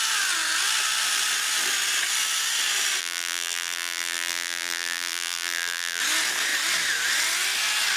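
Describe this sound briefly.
Small 10.8 V cordless electric mini chainsaw running while cutting through a thick branch. The pitch of its motor dips and recovers again and again as the chain bites into the wood.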